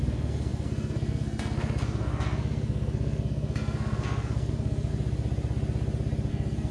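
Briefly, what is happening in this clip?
A motor running steadily with a loud low hum while the fibreglass deck is lifted off its mould.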